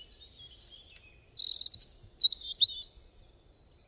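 Songbirds chirping and whistling: a run of short high calls with a rapid trill about one and a half seconds in, fading out near the end.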